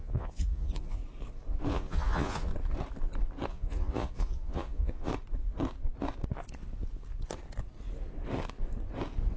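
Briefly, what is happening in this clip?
Close-miked crunching and chewing of soft, powder-coated shaved ice, a dense run of small crisp crackles at irregular intervals.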